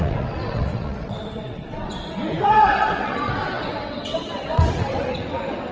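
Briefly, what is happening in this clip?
Gymnasium sound of a basketball game: voices of players and spectators calling and shouting, echoing in the hall, with several louder shouts. A basketball bounces on the hardwood floor now and then.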